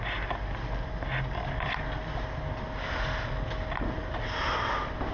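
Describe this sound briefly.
Airsoft guns firing scattered single shots, about eight sharp cracks.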